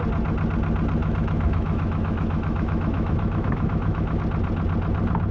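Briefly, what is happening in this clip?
Rescue boat's engine idling steadily while the boat lies alongside people in the water.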